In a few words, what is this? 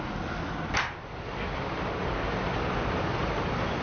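traffic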